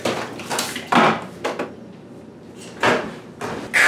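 A string of short knocks and clunks from handling kitchenware and a microwave door, the loudest about a second in.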